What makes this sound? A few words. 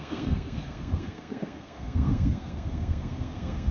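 wind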